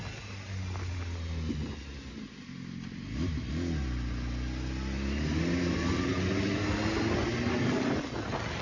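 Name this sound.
motorcycle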